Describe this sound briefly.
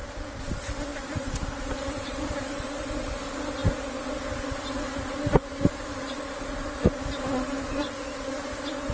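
A swarm of Asian honeybees buzzing as one steady, dense hum as they crowd into a mesh swarm-catching net.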